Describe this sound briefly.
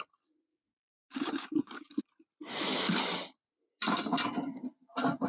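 Water poured from a plastic bottle in about five short bursts, splashing onto the ground, as a quick rinse.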